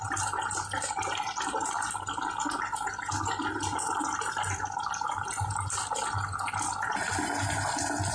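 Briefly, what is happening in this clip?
Coconut-milk chicken stew simmering and bubbling in a stainless steel pot on a gas burner.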